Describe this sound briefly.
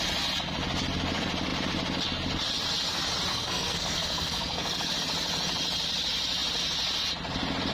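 Homemade circular sawmill with a large exposed blade ripping a log lengthwise into beams.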